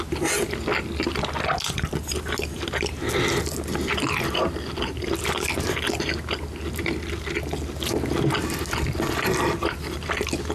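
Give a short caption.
Close-miked chewing of soft Swedish meatballs in gravy: wet mouth smacks and many sharp, irregular clicks, with a metal fork working the meatballs on a plastic-wrapped cutting board.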